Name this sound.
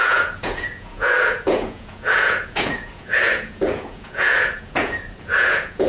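breathing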